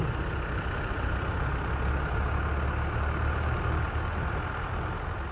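Steady low rumble of a distant engine, easing slightly near the end.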